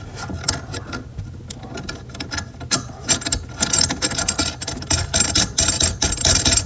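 Brass mounting nut being spun by hand up a single-lever faucet's threaded brass stud, with the loose metal washer on it clicking and jingling in quick, irregular ticks. The clicks grow denser and louder about halfway through.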